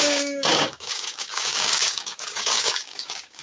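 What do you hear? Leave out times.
Clear plastic packaging being pulled and torn open by hand, crinkling and rustling with rapid crackles.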